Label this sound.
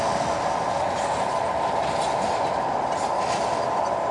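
background noise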